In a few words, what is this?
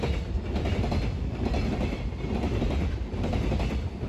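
freight train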